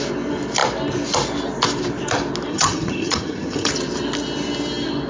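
Slime being stretched and folded by hand, giving off sharp clicks and pops about every half second, six strong ones and then a fainter one.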